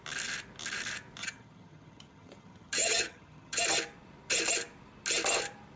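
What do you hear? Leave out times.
Blue Bird 115HV servo, a conventional servo without a Hall sensor, driving its arm through full travel. Each movement gives a short burst of high-pitched motor and gear whine. The bursts come in runs.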